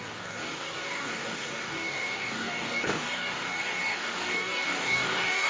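Corded electric leaf blower running with a steady high whine, growing louder toward the end. A single sharp knock about three seconds in.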